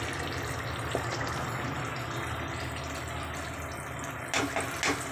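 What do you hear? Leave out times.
Wheat flour being mixed by hand in a steel kadai, with clusters of sharp clicks and taps against the pan several times over a steady hiss.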